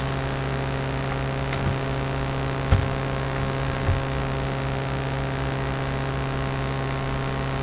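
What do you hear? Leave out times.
Steady electrical mains hum made of several steady tones, with a few faint, scattered clicks of a computer mouse and keyboard as text is selected and deleted.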